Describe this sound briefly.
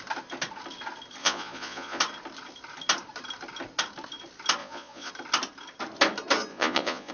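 Old diesel tractor engine being turned over by a hand starting crank at the front: irregular metallic clicks and clanks from the crank and engine, which does not fire.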